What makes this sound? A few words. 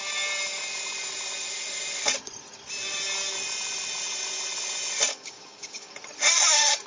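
drill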